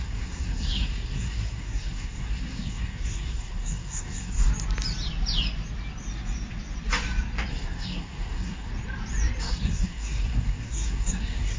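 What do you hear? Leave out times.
Small birds chirping and twittering over and over in short high calls, over a steady low rumble.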